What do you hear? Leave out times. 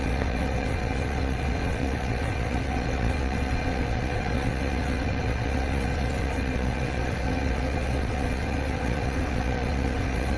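Steady machine hum: a low drone with several steady tones over an even hiss, unchanging in level.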